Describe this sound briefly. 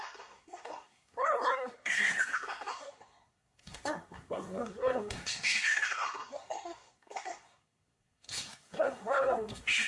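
A baby laughing in repeated short bursts, mixed with a pug's barks as it plays.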